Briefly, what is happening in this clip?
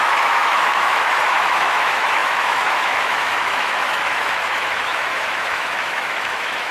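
Crowd applauding and cheering, slowly dying down.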